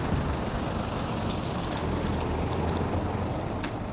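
Steady wind rumble and rolling noise on a bike-mounted GoPro's microphone while riding, easing off a little near the end.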